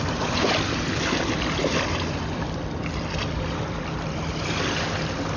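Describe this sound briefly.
Wind on the microphone and river water lapping around a man wading, with several brief rushing swells.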